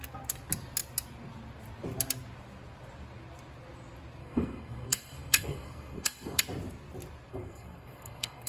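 Irregular sharp metallic clicks and clinks of a wrench and socket on the timing chain guide bolts as they are tightened, over a low steady hum.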